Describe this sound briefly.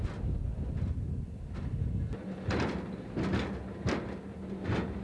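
Rail-riding hi-rail truck running along jointed track.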